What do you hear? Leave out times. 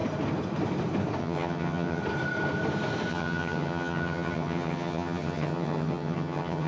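Denver & Rio Grande Western narrow-gauge 2-8-0 steam locomotive No. 315 working past with its train over a steel bridge.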